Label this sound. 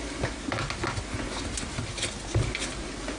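hand tools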